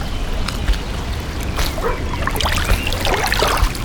Mariborski otok, river Drava, tiny sand bay under old trees - waves
bright green lights, wave writings change rapidly as winds stirs water flow, it is gone with another before you notice
Kamnica, Slovenia, 26 April